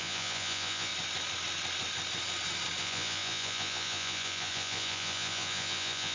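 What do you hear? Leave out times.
Power sanding: a cordless drill spins a Sand-O-Flex flap sander against red mallee burl as it turns on the lathe.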